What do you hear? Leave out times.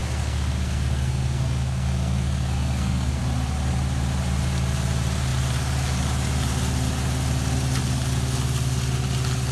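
Engines of a walnut harvester and a self-propelled bank-out cart running at a constant speed, a deep, even hum with no revving, while the harvest is unloaded from harvester to cart.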